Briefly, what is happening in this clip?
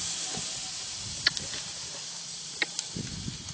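Hamburger patty sizzling on a small charcoal grill.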